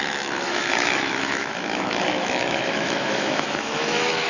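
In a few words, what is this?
ATV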